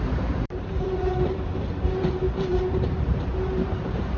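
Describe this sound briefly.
Berlin U-Bahn trains running on elevated track.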